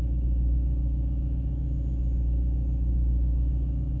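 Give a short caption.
BMW M3's V8 engine idling, heard from inside the cabin as a steady low rumble.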